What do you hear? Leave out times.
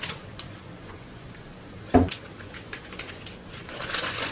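Hands handling a plastic bottle of metal cleaner and a zip-lock plastic bag on a wooden table: several stretches of plastic rustling and crinkling with scattered clicks and knocks.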